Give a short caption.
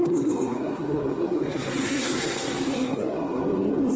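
Outdoor ambience.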